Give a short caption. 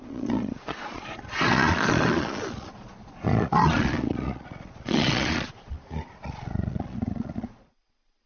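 Snow leopard calling.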